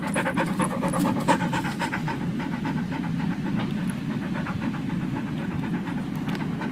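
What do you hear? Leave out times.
Belgian Tervuren dog panting, a quick, even rhythm of breaths.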